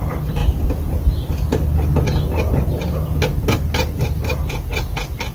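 Small, quick metallic clicks, about six a second for a second and a half in the second half, from a nut being worked onto the stud of a rear-glass hinge bracket by hand, with a few scattered clicks earlier and a low steady hum underneath.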